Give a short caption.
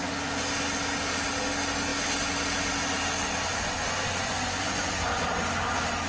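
JCB tracked excavator's diesel engine running steadily while it works.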